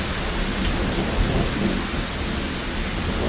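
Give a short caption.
Thunder rumbling over a steady hiss of summer rain.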